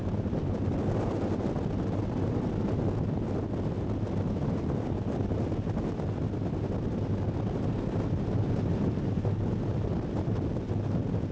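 Boat engines running steadily at speed on open water, a constant low hum, with wind buffeting the microphone and water rushing past the hull.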